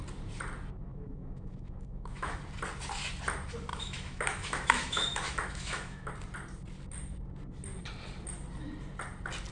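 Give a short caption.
Table tennis ball clicking back and forth off paddles and table in quick rallies.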